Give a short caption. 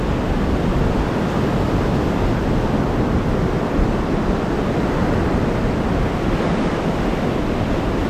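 Mediterranean surf washing onto the beach in a steady, unbroken noise, with wind rumbling on the microphone.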